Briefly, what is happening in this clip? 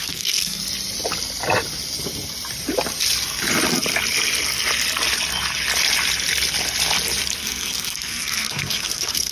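Water from a garden hose trickling and splashing against an elephant's trunk tip and onto dirt, with frequent small splashes, as the elephant drinks from the hose.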